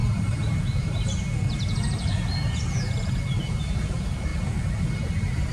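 Small birds calling over a steady low rumble: several thin, high chirps and a quick run of rapid repeated notes in the first half, then mostly the rumble alone.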